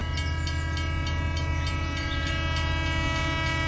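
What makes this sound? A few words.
ambience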